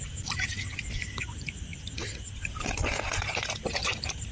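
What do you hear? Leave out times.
Scattered small splashes and clicks as hands and a hand net work through shallow, weedy water, over a steady, evenly pulsing chirp of night insects.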